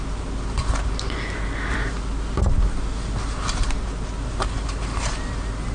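Small clicks, ticks and thread rustles of a needle and yarn being worked through the warp threads of a mending loom, with one soft thump about two and a half seconds in.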